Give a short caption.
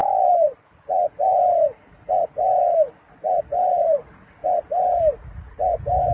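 Spotted dove cooing.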